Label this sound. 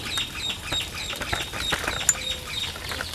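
water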